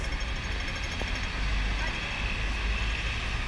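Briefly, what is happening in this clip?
Busy city street ambience at a pedestrian crossing: steady traffic rumble with crowd voices.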